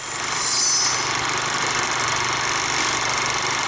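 A steady, even rushing noise drone with a low hum underneath, with faint high tones falling away in the first second.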